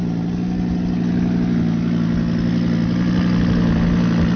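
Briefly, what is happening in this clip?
Audi Sport quattro S1 Group B rally car's engine idling.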